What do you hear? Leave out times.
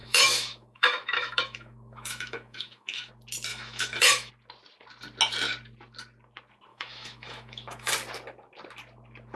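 Knife and fork scraping and clinking against a plate while cutting up a fried breakfast.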